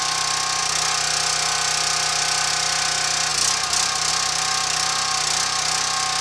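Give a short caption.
Small gas engine of a Countyline 25-ton hydraulic log splitter running steadily.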